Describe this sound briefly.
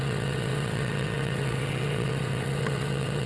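A steady engine drone runs throughout, with a few light clicks of gear being handled.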